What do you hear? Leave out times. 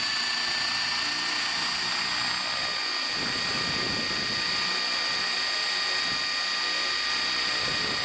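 High electric-motor whine of a small radio-controlled model aircraft, heard close up.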